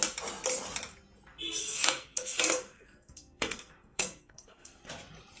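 Metal ladle scraping and knocking against an iron kadai while stirring a thick kootu: a series of irregular short clatters.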